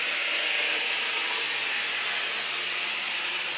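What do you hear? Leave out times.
Electrically driven glass sunroof sliding open.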